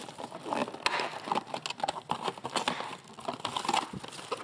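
Hands handling trading cards and foil card-pack wrappers: a run of quick, irregular crinkles, flicks and clicks.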